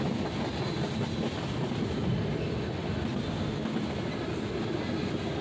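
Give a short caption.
Freight train of tank cars and covered hoppers rolling past close by: a steady, loud noise of steel wheels running on the rails.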